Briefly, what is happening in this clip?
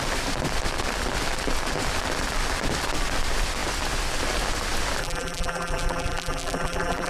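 Steady rain falling, with many irregular, sharp drop ticks close by.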